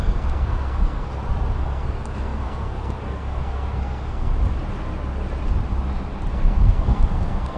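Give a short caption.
Wind buffeting the microphone outdoors, a low, uneven rumble that goes on throughout, with a few faint clicks.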